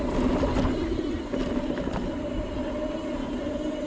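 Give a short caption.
Mountain bike rolling along a dirt singletrack, heard from a camera mounted on the bike or rider: tyre noise and rattle with wind rumble and a steady hum.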